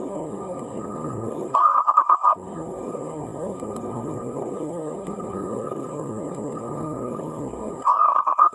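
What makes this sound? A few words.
zebra dove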